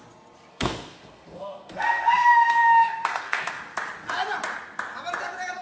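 A thud from a landing on gym crash mats about a second in, then a long, loud, high shout and excited voices with scattered sharp claps or slaps.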